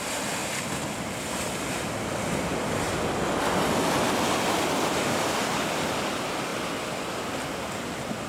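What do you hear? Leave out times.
Rough surf breaking and rushing, with wind buffeting the microphone.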